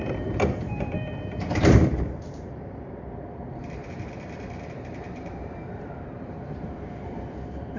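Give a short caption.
Commuter train's doors closing at a station stop: a door chime beeps repeatedly.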